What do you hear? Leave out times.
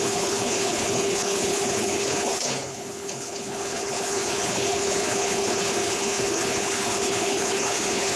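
Olney Model GP dry bean washer running: a steady rush of water as beans are washed and tumbled down the trough, over the machine's steady hum.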